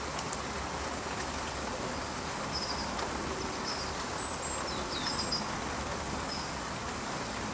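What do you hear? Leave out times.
Steady light rain falling on garden foliage.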